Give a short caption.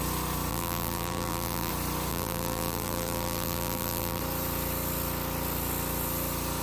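Wilks USA TX625 petrol pressure washer running steadily under load, its 7 hp four-stroke engine humming while the turbo nozzle's jet hisses against a mossy paving slab, stripping the moss.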